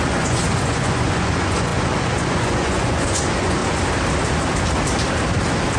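Heavy wind-driven rain, a steady dense hiss with scattered sharp taps of individual drops striking.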